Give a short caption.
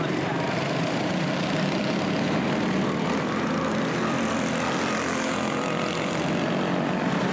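A pack of quarter midget race cars' small single-cylinder Honda 160 engines running together, a steady continuous buzz as the cars circle the track.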